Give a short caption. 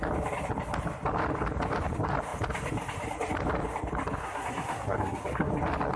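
Passenger train coach running at speed: steady wheel and track noise with constant rattling, and wind buffeting the microphone.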